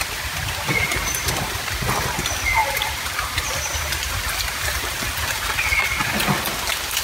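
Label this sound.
rustling leaves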